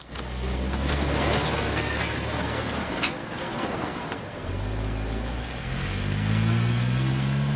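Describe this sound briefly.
Small car driving along a road: a steady engine rumble over tyre noise.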